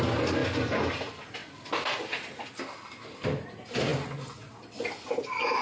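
Wooden spatula stirring and scraping uncooked rice and lentils in a pot, in a series of irregular strokes.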